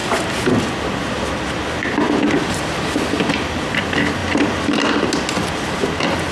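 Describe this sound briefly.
Irregular clicks and knocks of pliers, hose clamps and plastic parts being handled in a car's engine bay as hoses are pulled off, over a steady low hum.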